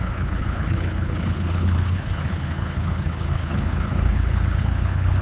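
City street traffic, with a minibus engine running close by as a steady low rumble.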